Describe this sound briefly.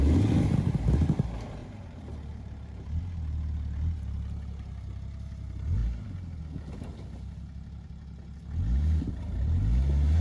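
Nissan Patrol's swapped-in BMW M57 twin-turbo straight-six diesel engine working at low speed over rocks, revving up in repeated surges with quieter idling lulls between.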